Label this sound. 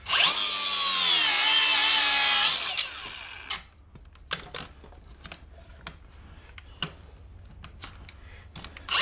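angle grinder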